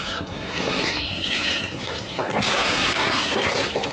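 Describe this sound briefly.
Hooked carp splashing and sloshing in shallow water as it is played close in, in irregular bursts.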